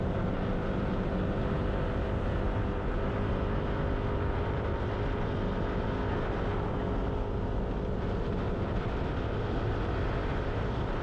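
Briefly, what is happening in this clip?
Yamaha Nmax 155 scooter's single-cylinder four-stroke engine running at a steady cruise, its pitch holding even, under a constant rush of road and wind noise.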